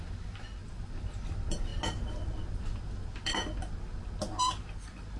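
A metal fork clinking against a plate about four times, the sharpest clinks about three and four seconds in, over a steady low hum.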